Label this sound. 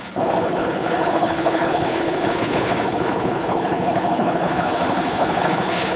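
machine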